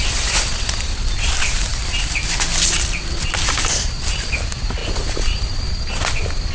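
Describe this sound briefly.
Outdoor ambience of calling wild animals.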